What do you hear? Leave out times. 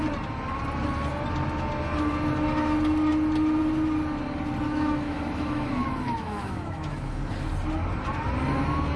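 Diesel engine of a heavy earthmoving machine running and revving under load, its pitch rising and falling repeatedly.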